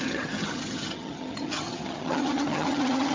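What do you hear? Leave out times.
IndyCar engine running at a steady idle during a pit stop, with pneumatic wheel guns hissing and whirring in short bursts as the tyres are changed.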